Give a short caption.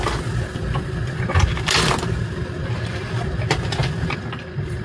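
Pork shoulder pieces sizzling as they fry in a hot pan, stirred with a spatula.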